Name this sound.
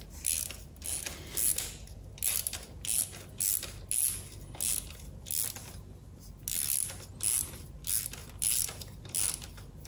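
ratchet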